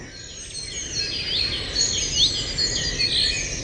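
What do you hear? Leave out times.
Many small birds chirping and twittering at once: a dense, unbroken chorus of quick high chirps over a faint background hiss.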